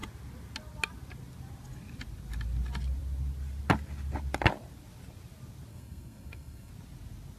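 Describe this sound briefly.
Irregular light metallic clicks and taps of a screwdriver and small parts being handled on a car alternator's voltage regulator and brush holder.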